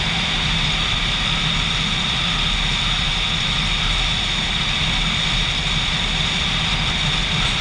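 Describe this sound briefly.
Motorcycle running steadily while underway: a constant low engine drone with a steady hiss over it, unchanging throughout.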